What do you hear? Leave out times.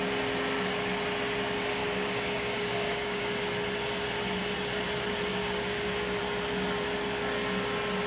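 CNC router spindle cutting an aluminum composite (e-panel) sheet while a dust collector sucks chips through the dust shoe: a steady whine over a constant rush of air.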